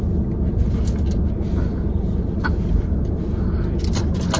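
Steady low rumble of a car idling, heard from inside the cabin, with a few light clicks and taps scattered through it, more of them near the end.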